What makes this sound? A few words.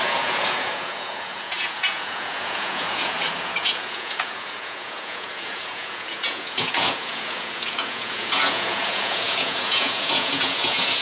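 frying food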